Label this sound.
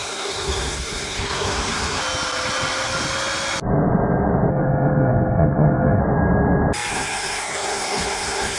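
angle grinder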